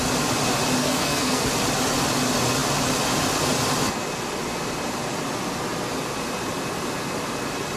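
Steady rushing noise of cooling water running through a Marconi transmitter's water-cooling circuit, with the transmitter in standby, over a faint steady hum. About four seconds in, the sound drops abruptly to a quieter, duller rush.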